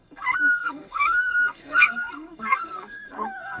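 Kangal dog whining: a run of about six short, high-pitched whines, each less than a second apart.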